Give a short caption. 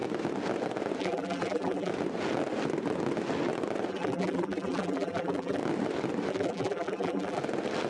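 Aerial fireworks display with shells bursting in a dense, continuous barrage of bangs and crackling. A few brief hissing bursts stand out over the steady volley.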